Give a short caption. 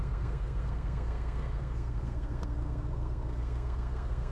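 Light aircraft's engine and propeller idling steadily on the ground, heard loud from inside the cabin.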